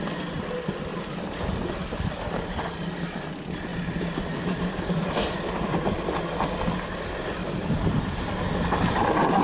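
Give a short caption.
Specialized Turbo Levo electric mountain bike riding down a dirt forest trail: tyres rumbling over the ground with steady rattling and small knocks from the bike, plus wind on the camera.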